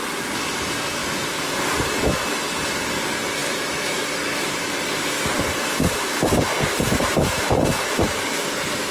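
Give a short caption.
Hand-held hair dryer blowing steadily during a round-brush blow-dry.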